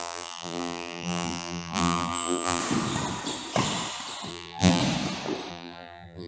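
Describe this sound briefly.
Badminton rally.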